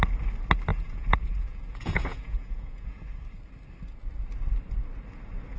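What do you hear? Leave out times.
Mountain bike rolling fast down a dirt singletrack, heard from a camera mounted on the bike. Wind rumbles on the microphone under tyre noise, with irregular rattles and knocks as the bike runs over bumps.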